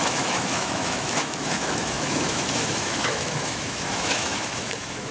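Water splashing and churning as a helicopter underwater egress trainer cabin plunges into a pool and rolls over, with a couple of sharp knocks about 1 and 4 seconds in.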